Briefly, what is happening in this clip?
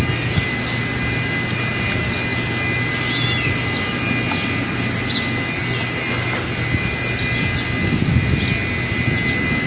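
Steady mechanical drone of running workshop machinery, with a constant high-pitched whine and a low hum, and a few short high chirps over it.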